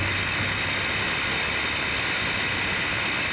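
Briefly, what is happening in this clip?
Quarter midget race car's small single-cylinder engine running flat out, heard from on board as a loud, steady drone.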